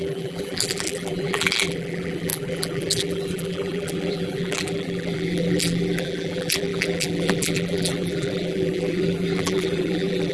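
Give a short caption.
Slime and jelly balls being squeezed and poked by hand, giving scattered sharp clicks and pops over a steady low hum.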